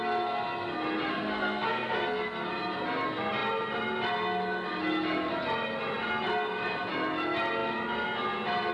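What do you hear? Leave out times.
Church bells rung in changes by a band of ringers pulling the bell ropes: a steady, unbroken run of bell strokes following one another in quick succession.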